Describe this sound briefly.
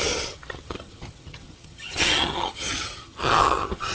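A climber's heavy breathing while pulling through a boulder problem.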